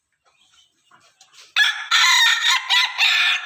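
A pelung–bangkok–ketawa crossbred rooster crowing: one loud crow that starts about halfway through and lasts nearly two seconds, in three linked phrases.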